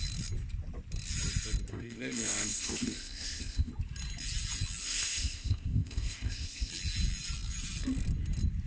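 Spinning reel being cranked as a hooked fish is reeled in against a bent rod, a steady mechanical whirring and clicking, over an irregular low rumble.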